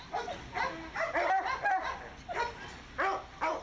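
Tricolour hound barking repeatedly: about a dozen short, high barks in quick runs of two to four.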